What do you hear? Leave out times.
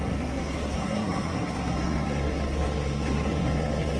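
Tractor engine running steadily while working the loader and box blade.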